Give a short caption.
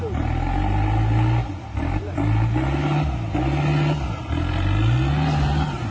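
Off-road 4x4's diesel engine revved hard under load as it claws up a muddy bank, the revs rising and falling in repeated surges, with thick black smoke marking heavy fuelling.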